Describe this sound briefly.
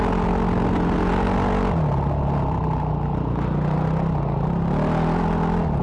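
Dirt bike engine heard from a camera mounted on the bike, revving up and down as it rides a muddy trail, with sharp clacks from the bike over the ground.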